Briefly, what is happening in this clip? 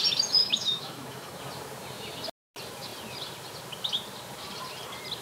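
Rural birdsong: small birds chirping and singing throughout.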